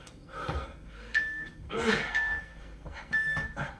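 Trainers thudding and squeaking on a rubber gym floor during a jumping exercise: a few landings, some followed by a short high squeak. Hard breathing can be heard between them.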